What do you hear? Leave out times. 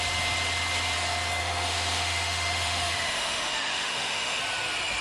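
Benchtop table saw running and ripping a long wooden board into thin strips.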